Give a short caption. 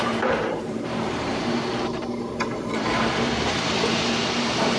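Bobcat E19 mini excavator running with a steady engine hum.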